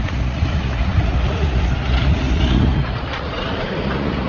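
A steady low rumble, with faint voices of people talking in the background.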